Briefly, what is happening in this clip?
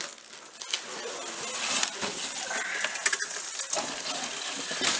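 Plastic wrapping and bubble wrap rustling and crinkling, with cardboard scraping and small knocks, as a heavy wrapped control box is lifted out of a cardboard shipping box.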